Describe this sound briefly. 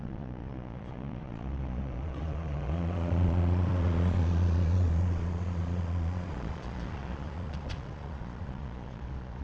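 Road traffic at a signalled intersection: motor vehicle engines running and passing.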